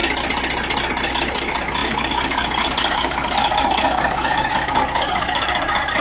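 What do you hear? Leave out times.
Engine of a large bus-conversion motorhome running as it drives slowly past, towing a pickup truck.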